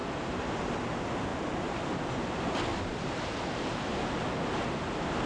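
Steady, loud rush of a waterfall and creek running high after rain.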